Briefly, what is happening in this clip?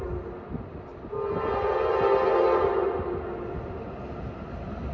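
The horn of a Norfolk Southern intermodal train led by two GE AC44C6M locomotives sounds the grade-crossing signal as it approaches: long, long, short, long.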